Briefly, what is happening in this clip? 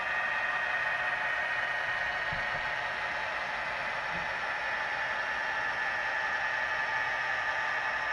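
Sound-equipped HO scale diesel locomotive playing its recorded diesel engine sound through a small onboard speaker: a steady, thin running sound with little bass and a steady high-pitched whine over it.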